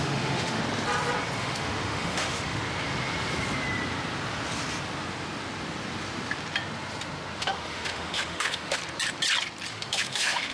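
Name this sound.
mortar and pestle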